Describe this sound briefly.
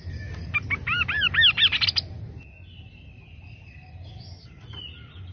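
Kaso-kaso bird singing.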